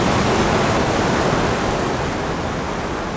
石門區富基里, New Taipei City - the waves
Big waves, sound of the waves
Zoom H4n+Rode NT4(soundmap 20120711-13 )
11 July 2012, ~06:00